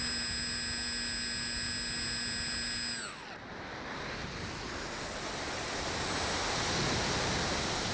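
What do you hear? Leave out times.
Electric motor of a radio-controlled foam plane whining steadily, heard from its onboard camera.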